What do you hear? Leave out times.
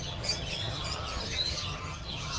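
Many small cage birds chirping and twittering together, a dense stream of quick, high, overlapping chirps, over a low steady rumble.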